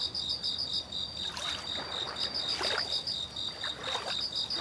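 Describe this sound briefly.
Night-time nature ambience: a chorus of frogs and crickets keeps up a rapid, pulsing high-pitched chirping throughout.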